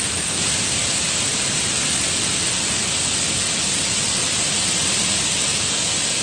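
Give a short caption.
Bản Giốc waterfall's roar heard up close: a loud, steady rush of falling water that does not change.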